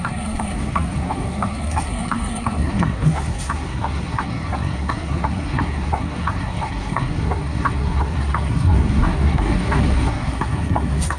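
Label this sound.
vehicle engine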